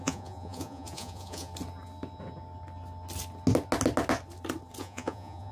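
Rapid scratchy crackling from grit and debris being scrubbed off a floor tile before a peel-and-stick tile is laid. It comes in two short spells, about three and a half seconds in and again near the end.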